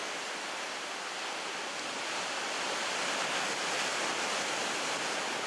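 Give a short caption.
Sea surf breaking and foaming over shoreline rocks: a steady rushing hiss that swells and eases a little.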